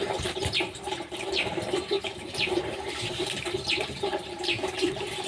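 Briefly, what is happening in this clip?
Wood fire burning under a metal cooking pot on a mud stove, with a steady rushing, water-like noise.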